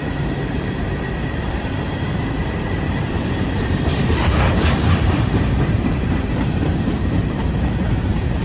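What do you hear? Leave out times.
Freight train of covered hopper cars rolling past: a steady rumble of steel wheels on the rails.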